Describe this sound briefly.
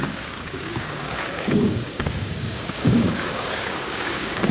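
Skateboard wheels rolling on concrete and up a quarter pipe.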